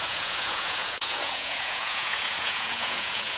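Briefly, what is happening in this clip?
Raw goat meat sizzling steadily in hot oil and ground-spice masala in a metal kadai, stirred with a spatula that scrapes the pan in short strokes now and then: the meat being seared (koshano) in the masala.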